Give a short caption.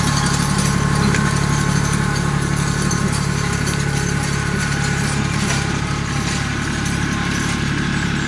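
Kubota B2261 compact tractor's three-cylinder diesel engine running steadily while it pulls a chain harrow over grass.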